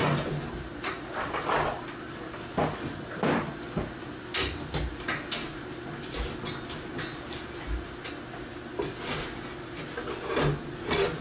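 Parts of a bathroom storage rack being handled during assembly: scattered light knocks, clicks and rubbing as a shelf is fitted and its screws are started by hand, with one sharper knock about three seconds in.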